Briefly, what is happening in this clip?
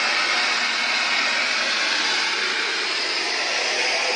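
Steady hiss of a high-pressure water spray gun jetting onto a screen-printing mesh frame in a wash booth.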